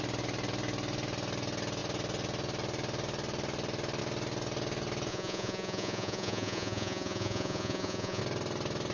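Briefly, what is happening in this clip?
Motorised outrigger boat's (banca's) engine running steadily under way.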